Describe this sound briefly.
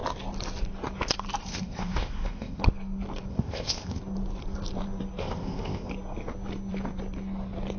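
Close-miked eating: biting into and chewing baked stuffed buns, with many short wet mouth clicks and smacks throughout. A faint steady hum sits underneath.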